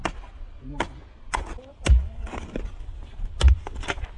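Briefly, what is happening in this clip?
A hand hoe striking hard, stony soil again and again while digging a planting hole, each blow a sharp chop with gravel and clods rattling.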